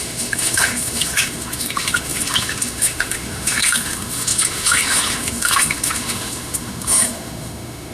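A wooden spoon stirs thin soup broth in an enamelled pot, making faint, irregular splashes, drips and soft knocks that stop about a second before the end.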